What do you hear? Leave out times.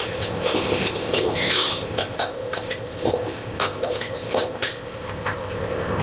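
Metal spatula scraping and clanging in a wok while fried rice is stir-fried, with the rice sizzling in the hot pan.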